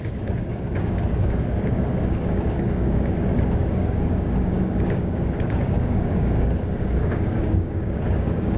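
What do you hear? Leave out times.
A Scania K280UB bus's 9.3-litre five-cylinder diesel engine and ZF Ecomat six-speed automatic gearbox running under way, heard from inside the bus. The engine note rises and falls, over road noise and scattered rattles.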